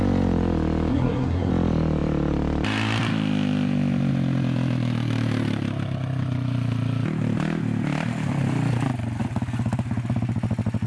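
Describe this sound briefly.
Motorcycle engine of an off-road go-kart running hard under load, its pitch climbing and falling back over and over as the throttle is worked and gears are changed.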